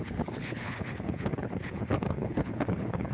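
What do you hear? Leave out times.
Steady road and wind noise of a car driving at speed, heard from inside the car.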